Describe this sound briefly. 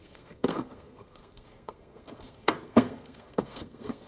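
Plastic push-pin retainers being pried out of a Chevrolet Silverado 1500's plastic inner fender liner with a trim tool.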